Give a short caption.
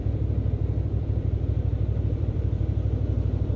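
Takeuchi TL140 compact track loader's diesel engine running steadily as the machine drives and dumps a bucket of wood chips.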